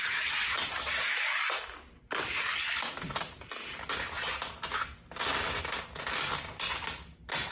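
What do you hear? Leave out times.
Mounting bolts sliding and scraping along the aluminium channel of a Roam awning's rail, in long scrapes broken by sharp metallic clicks as they are pushed into position.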